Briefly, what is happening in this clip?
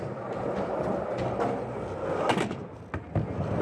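Skateboard wheels rolling over a smooth concrete floor and ramps in a continuous rumble. Sharp clacks of boards hitting the ground come several times.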